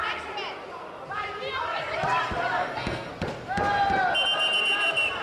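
Thuds of wrestlers' bodies on the mat and voices calling out, then near the end a referee's whistle trills for about a second, stopping the bout's action.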